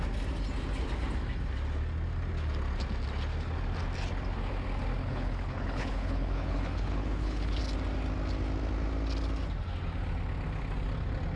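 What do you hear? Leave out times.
A heavy vehicle engine running with a steady low rumble.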